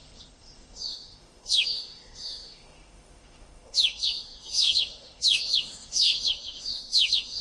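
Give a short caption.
House sparrow chirping.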